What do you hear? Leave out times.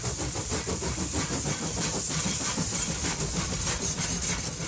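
Steam train running.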